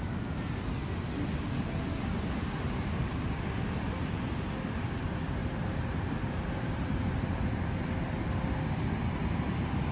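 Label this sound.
wind and surf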